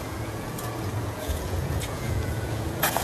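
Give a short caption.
A knife cutting into the fibrous husk of a palmyra palm fruit.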